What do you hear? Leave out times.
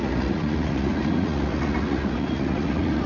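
Freight cars of a manifest train rolling through a grade crossing: a steady loud rumble of steel wheels on rail with rhythmic clickety-clack over the rail joints.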